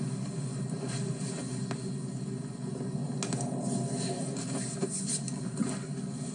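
Steady low hum made of several held low tones, with a few faint clicks and taps.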